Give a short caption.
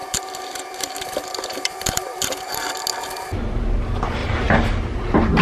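Hand screwdriver driving screws into a toilet paper holder's wall bracket.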